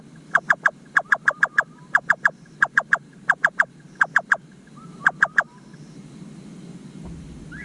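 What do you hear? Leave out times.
Nightjar calling.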